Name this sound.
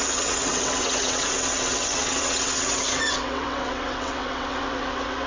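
water tap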